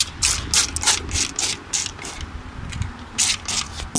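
Hand trigger spray bottle of cooking oil pumped rapidly, each pull a short hissing squirt, about four a second. The squirts pause for a second or so midway, then resume. A sharp knock near the end is the loudest sound.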